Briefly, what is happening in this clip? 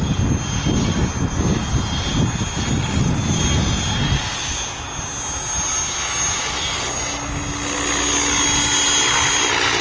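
Mikado Logo 600 SE electric RC helicopter flying, its rotor blades whooshing over a steady high motor whine, loudest as it comes in low and close. After a brief falling whine it lands and the rotor spins down.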